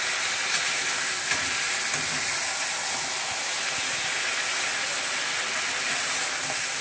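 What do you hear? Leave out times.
Chopped potato and capsicum sizzling in an aluminium kadhai as they are stir-fried with a metal spatula, a steady hiss with a few light clicks scattered through it.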